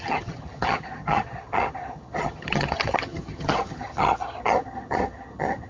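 German Shorthaired Pointer panting hard, out of breath after a bout of zoomies, about two pants a second. A sharp click about three and a half seconds in.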